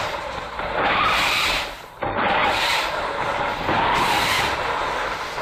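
Radio-controlled toy car (New Bright Mercedes-Benz SLR McLaren) driving over a wooden floor: electric drive motor and gears whirring with tyre noise, in surges as the throttle is worked. It cuts out briefly a little over one and a half seconds in, then runs on.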